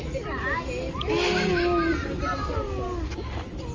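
Young children's voices chattering and calling out while they play, in short high-pitched bursts.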